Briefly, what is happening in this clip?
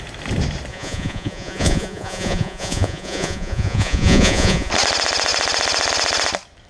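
Airsoft rifle firing full-auto.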